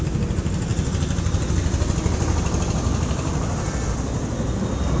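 Small motorcycle engine idling with a steady low rumble. Near the end there is one sharp click.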